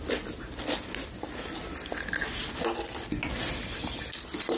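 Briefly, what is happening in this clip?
Irregular clinks and knocks of a spoon and plates, with crisp crackles, as panipuri are filled and eaten.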